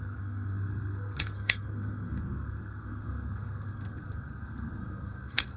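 Automatic wire stripper clamping and stripping a wire: two pairs of sharp clicks, one pair about one and a half seconds in and another near the end, over a steady low hum.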